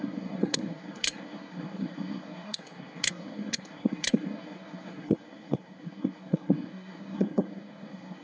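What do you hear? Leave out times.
Computer mouse clicking irregularly, a couple of dozen short sharp clicks.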